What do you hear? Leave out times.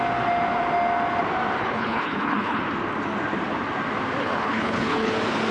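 KiHa 75 diesel railcar rolling slowly past at close range and pulling away, wheels running on the rails.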